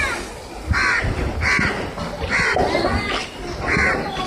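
Crow cawing repeatedly, a harsh call about once a second, with a few short dull knocks underneath.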